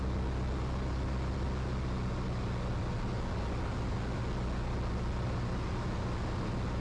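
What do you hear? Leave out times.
Single-engine light aircraft's piston engine and propeller running steadily in flight, heard inside the cabin as a loud drone with rushing wind noise.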